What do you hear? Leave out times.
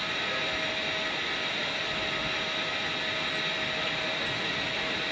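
A jet turbine running steadily: an even rush of noise with thin, high, unchanging whines over it.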